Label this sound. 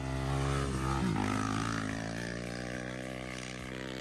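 motorcycle engine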